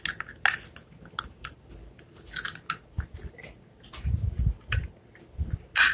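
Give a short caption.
Hard plastic toy car and action figure being handled and fitted together: scattered small clicks, scrapes and rustles.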